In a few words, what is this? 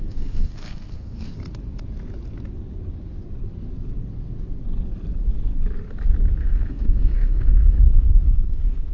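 cat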